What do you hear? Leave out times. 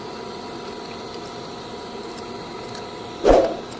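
Steady low hum and hiss from a stovetop pan of crabs cooking in bubbling water.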